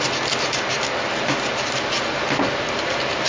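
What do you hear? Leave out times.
Hobby knife blade cutting through foam board: a continuous run of small, irregular scratching clicks as the blade is drawn through the board's paper face and foam core.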